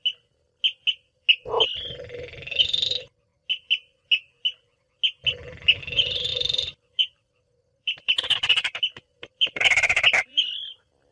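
Recorded call of a Baillon's crake, used as a hunting lure: short sharp notes repeated at uneven gaps, broken four times by longer rattling trills of about a second each.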